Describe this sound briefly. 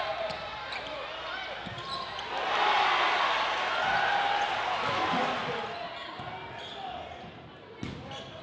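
Live game sound from a basketball gym: crowd voices and shouting throughout, with a basketball bouncing on the hardwood floor.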